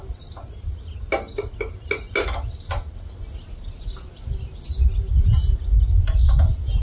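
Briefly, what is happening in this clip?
Small birds chirping over and over.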